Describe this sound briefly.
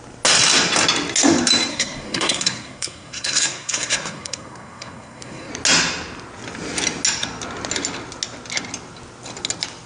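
Steel chain and spring hook being crimped shut: light metallic clinks and chain jingling.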